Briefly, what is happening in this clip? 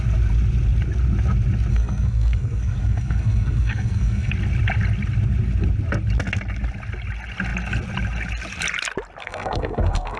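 River water rushing and splashing around an ATV caught in the current, under a heavy, continuous low rumble.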